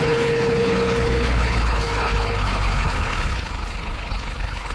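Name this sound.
truck engine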